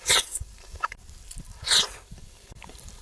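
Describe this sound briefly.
Close-up mouth sounds of eating Padang rice with greens and Padang-style omelette by hand.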